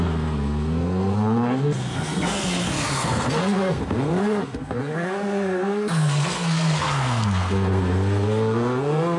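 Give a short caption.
Rally car engines driven hard as several cars pass one after another, each revving up and dropping back sharply through gear changes, again and again.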